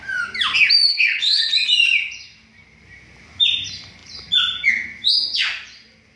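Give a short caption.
Caged chopi blackbirds (pássaro-preto) singing: phrases of quick, varied whistled and chirping notes sliding up and down, broken by short pauses.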